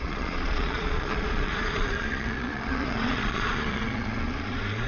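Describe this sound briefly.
Snowmobile engines running as several sleds pass close by, loudest as they cross, with the engine note rising as one speeds away up the trail. A low steady rumble runs underneath.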